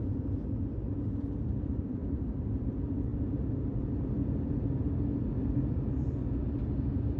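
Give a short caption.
Cabin noise of an Airbus A321 rolling out on the runway after touchdown.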